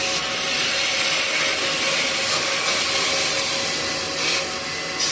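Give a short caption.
Automatic wood-turning lathe running, its cutters shaving solid wood table-leg blanks: a loud steady hiss of cutting over a machine hum.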